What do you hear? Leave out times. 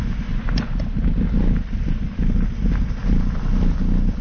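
Mountain bike riding a downhill trail: wind buffeting the camera microphone over a steady low rumble and rattle from the bike and tyres on the dirt.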